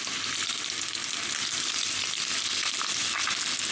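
Semolina-coated rotan (Amur sleeper) fish frying in a pan: a steady sizzle with frequent sharp crackles and pops.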